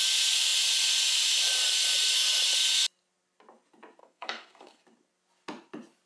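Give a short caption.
Power drill boring small holes in plywood.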